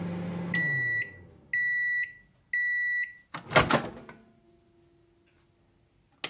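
Microwave oven running with a low hum that winds down as it stops, then three even beeps about a second apart signalling the end of the cooking time, followed by a sharp clack as the door pops open.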